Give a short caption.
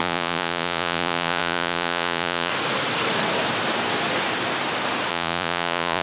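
Rushing water, a loud, steady wash of noise that holds without a break.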